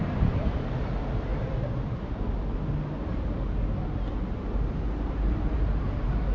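Steady outdoor street ambience with a constant low rumble, typical of wind buffeting the microphone of a camera carried while walking.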